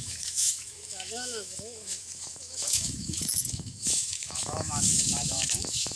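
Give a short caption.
Voices calling out now and then.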